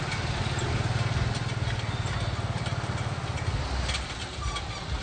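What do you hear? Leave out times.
Tuk tuk's motorcycle engine running steadily while riding through city traffic, with road and traffic noise.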